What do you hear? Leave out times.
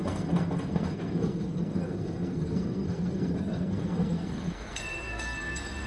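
San Francisco cable car running along its track, a steady rattling rumble from inside the car.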